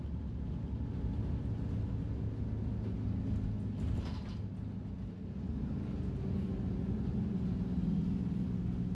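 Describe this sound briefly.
City bus heard from inside while it drives.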